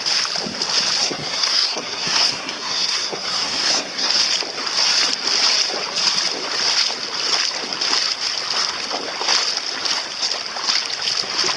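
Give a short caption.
Wind buffeting the microphone above shallow sea water.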